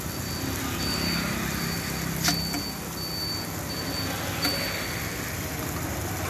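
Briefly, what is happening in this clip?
Metal spatula clacking and scraping on a hot flat iron griddle as chopped tomato and onion fry with a sizzle.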